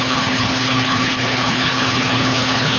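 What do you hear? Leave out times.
Steady background hum and hiss, unchanging throughout, with no other sound.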